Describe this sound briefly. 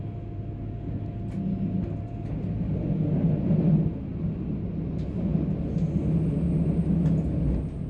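Regional passenger train running, heard from inside just behind the driver's cab: a steady rumble of the running gear.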